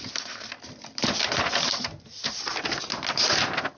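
A sheet of paper being torn up by hand: a run of short, irregular rips and rustles.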